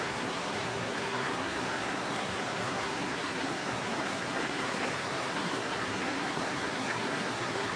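Small stream flowing steadily over rocks, a constant rush of water.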